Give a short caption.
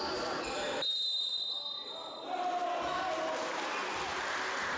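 A basketball is dribbled and bounced on a hardwood court in a large, echoing hall, with players and coaches shouting.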